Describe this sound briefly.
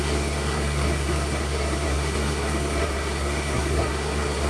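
BMW K1100LT motorcycle's inline four-cylinder engine running steadily on the move, a constant low drone with no marked revving or gear changes.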